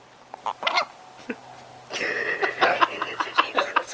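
Shih-tzu puppy gnawing at a hard lollipop: a few clicks early, then a brief high squeaky sound about two seconds in, followed by a quick run of sharp clicks from teeth on the candy.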